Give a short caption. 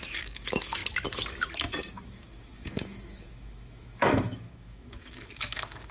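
Hands pressing, stretching and squishing slime.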